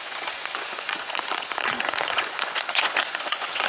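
Crinkling of a plastic pouch of dried risotto mix being handled and tipped into a pot, with a dense patter of small clicks as the dry rice pours in and one sharp click about three seconds in.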